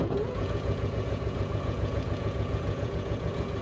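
Electric sewing machine starting suddenly and running steadily at a fast, even stitching pace as a seam is sewn across pieced quilt-block fabric.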